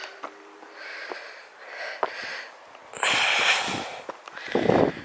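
A hiker breathing while climbing a steep, rocky slope: several audible breaths, the longest and loudest a little past halfway, with a few faint footstep ticks on rock.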